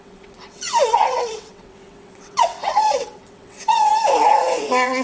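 Wire fox terrier whining to be let out: three drawn-out whines that fall in pitch, about a second apart, the last the longest.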